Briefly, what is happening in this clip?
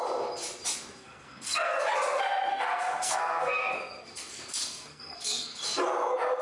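Dogs in shelter kennels barking and yipping, several voices overlapping, in loud bouts with short lulls between.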